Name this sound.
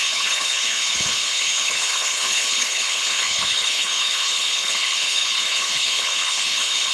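torch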